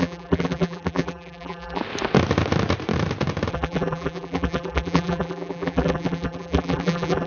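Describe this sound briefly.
Fireworks finale: aerial shells bursting in rapid succession, dozens of sharp bangs with crackling.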